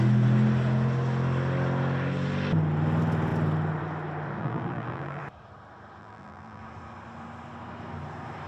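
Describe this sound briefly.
Porsche Panamera driven hard.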